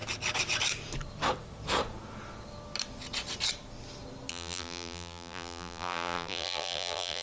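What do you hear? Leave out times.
Hand file rasping across a small forged steel key clamped in a vise, in three runs of quick, even strokes.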